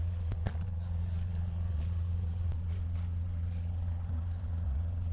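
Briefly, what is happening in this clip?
A large engine idling steadily, a deep even hum, with a few knocks and clatters as bags and boxes are handled.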